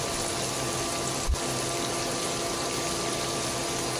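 Shrimp sizzling gently in butter in a stainless-steel frying pan: a steady, even frying hiss with a faint steady hum under it. A brief low thump comes about one and a half seconds in.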